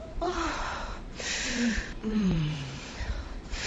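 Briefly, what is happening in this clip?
A man gasping and whimpering as if in pain: a run of sharp, breathy gasps broken by short moans.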